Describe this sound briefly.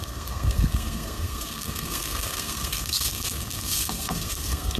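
Two-stroke fuel mix (petrol and oil at 1:25) trickling from a plastic bottle through a funnel into a small engine's fuel tank, faint, with a few small clicks from the bottle.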